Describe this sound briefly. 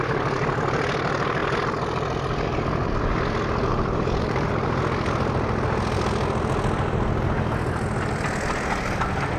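Diesel locomotive working hard as it hauls a passenger train past.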